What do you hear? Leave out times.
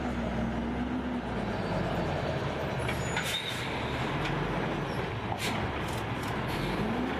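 Natural-gas automated side-loader garbage truck's engine revving up and falling back again and again as it drives the hydraulic arm lifting and dumping a cart. Several sharp metal clanks come in between.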